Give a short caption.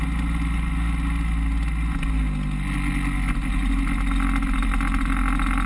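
DLE 30 single-cylinder two-stroke gasoline engine of an RC Beaver floatplane running steadily, heard from an onboard camera.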